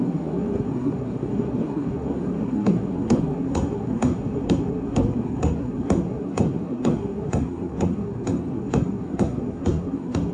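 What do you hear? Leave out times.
Cross-peen hammer striking hot steel on an anvil, forging the finger well on a knife tang.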